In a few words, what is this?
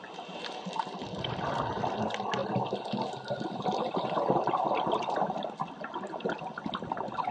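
scuba bubbles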